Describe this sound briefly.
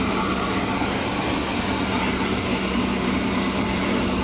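Electric flour mill running steadily with a loud, constant hum and drone while grinding dry corn into meal.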